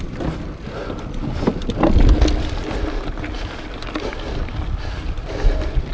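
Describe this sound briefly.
Mountain bike rolling over a dirt and gravel singletrack, heard through a handlebar-mounted camera: a steady noise of tyres on dirt and wind on the microphone, with a low rumble and irregular knocks and rattles as the bike goes over bumps.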